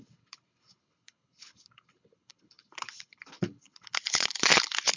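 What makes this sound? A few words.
card pack wrapper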